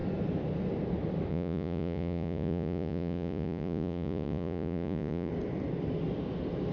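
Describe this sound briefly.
Boeing 767-300 jet engines running at low taxi power, heard from a distance as a steady rumble with a thin steady whine, slowly getting quieter.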